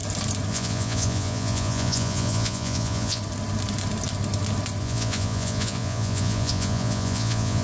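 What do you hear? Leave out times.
A small patty of spiced lamb mince sizzling steadily as it fries in oil in a non-stick frying pan.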